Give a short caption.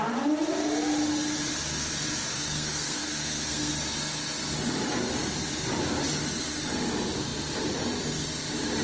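Stainless-steel vertical band saw running with no cut.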